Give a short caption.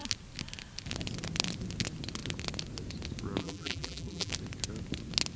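Wood campfire crackling, with many sharp pops and snaps.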